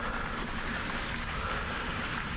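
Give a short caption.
Electric mountain bike rolling along a dirt trail covered in dry leaves: steady tyre noise through the leaves mixed with wind noise, with a few sharp clicks and rattles from the bike.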